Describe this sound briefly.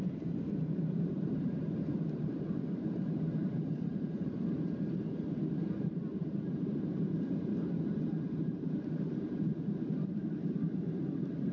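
Steady, deep engine and airflow noise of a Boeing 737-800's CFM56-7B jet engines, heard inside the cabin over the wing during the climb after takeoff.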